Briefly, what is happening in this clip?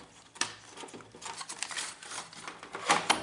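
Hand screwdriver driving screws into a Brother laser printer's frame: an irregular run of small clicks and scrapes.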